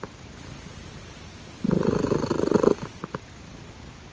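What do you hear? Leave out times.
Calico cat purring while being petted, a sign of contentment.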